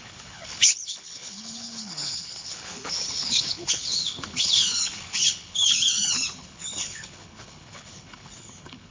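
Macaques screaming in a chase: a run of shrill, high-pitched squeals, many of them falling in pitch, starting about a second in and dying down near the end.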